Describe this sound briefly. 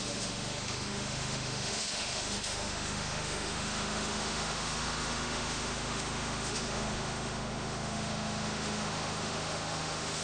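Lawn mower engine running steadily while mowing, with an even hiss over the engine note.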